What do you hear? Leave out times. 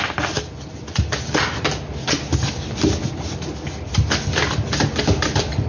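A deck of tarot cards being shuffled by hand, an uneven run of sharp card clicks and flaps.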